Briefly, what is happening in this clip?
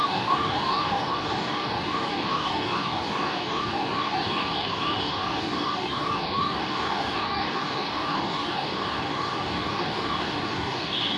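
Ambulance siren in a fast yelp.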